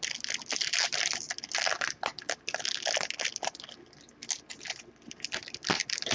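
Foil trading-card pack crinkling and tearing as it is worked open by hand, in irregular crackling bursts with a short lull midway and a sharp snap near the end.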